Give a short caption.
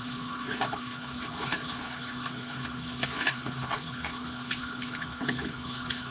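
Brush scrubbing rusty metal bell parts in a cleaning tank.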